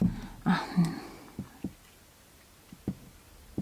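Scattered soft knocks and taps of small crafting tools and the work being handled on a tabletop, a cluster of them in the first second and then a few single taps.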